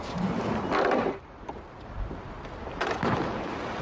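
Sudden heavy knocks and thuds from wooden trebuchets being worked: a short rush of noise about a second in, then a sharp double knock about three seconds in.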